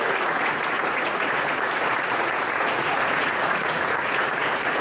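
A roomful of people applauding steadily in a standing ovation, dense overlapping hand claps.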